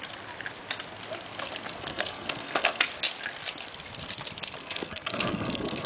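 Children's plastic tricycle and small training-wheel bike rolling over a concrete sidewalk: hard wheels clattering and ticking irregularly, with more rumble near the end.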